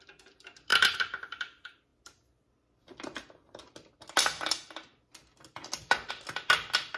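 Wing-nut clamps on an All American cast-aluminum pressure canner being unscrewed and their hinged bolts swung down, clicking and clanking against the metal pot in three bursts of a second or so, some strikes ringing briefly. The canner has cooled to zero pressure and the lid is being released.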